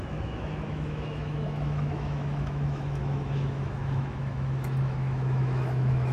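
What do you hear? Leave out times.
Steady low engine rumble.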